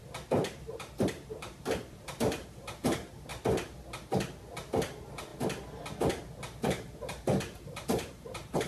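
Cat flap in an interior door clacking over and over as a cat bats at it with its paw, about three clacks a second.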